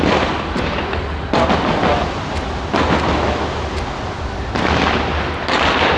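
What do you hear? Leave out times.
Fireworks launched from the Taipei 101 skyscraper, heard close up: a dense, continuous run of bangs and rapid crackling.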